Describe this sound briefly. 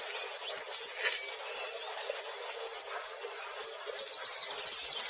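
Nature soundscape of insects trilling steadily at a high pitch, with small birds chirping in short rising and falling calls.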